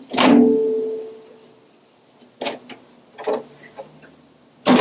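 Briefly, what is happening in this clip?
A small Westinghouse microwave knocking against its plywood shelf and the cabinet opening as it is lifted out and set back in.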